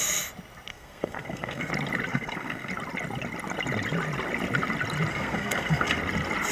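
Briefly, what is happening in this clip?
Scuba breathing through a regulator underwater.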